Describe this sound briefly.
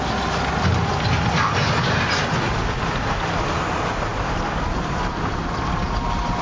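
Cat D6K2 bulldozer working, its diesel engine and tracks running steadily.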